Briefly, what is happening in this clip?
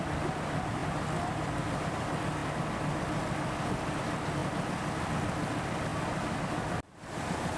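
Steady rush and churn of floodwater as a vehicle drives through it, with a low steady hum underneath.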